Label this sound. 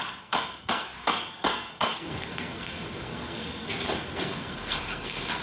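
hammer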